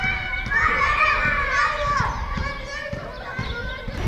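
A crowd of schoolchildren shouting and chattering at once, many high young voices overlapping, loudest in the first half.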